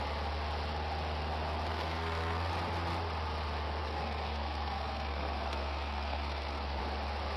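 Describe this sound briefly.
Tourist boat's engine running loud and steady.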